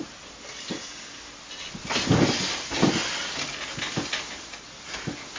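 Harbor Breeze Lynstead ceiling fan running steadily, with a few irregular knocks and clicks over it. The loudest are a rattling cluster about two to three seconds in.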